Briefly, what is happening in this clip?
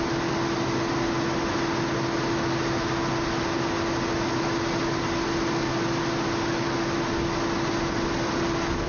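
Steady, unchanging motor noise with one constant mid-pitched hum and a fainter low hum beneath it.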